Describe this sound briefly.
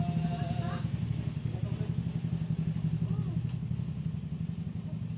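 A motorcycle engine idling, a low, even rumble that runs steadily throughout.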